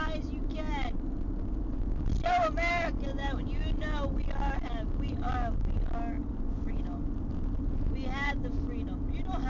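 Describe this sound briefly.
A car's steady road and engine drone heard from inside the cabin while driving, a constant low hum with a voice talking on and off over it.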